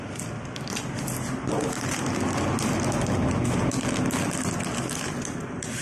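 Thin clear plastic bag crinkling and crackling as a die-cast toy car is pulled out of it, with a few sharp clicks.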